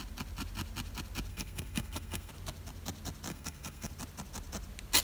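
Felting needle stabbing repeatedly through wool roving into a felt ball and foam mat: a fast, even run of faint soft taps, about five a second, with one sharper click about four and a half seconds in.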